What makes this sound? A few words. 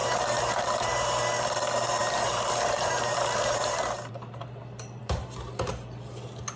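hand mixer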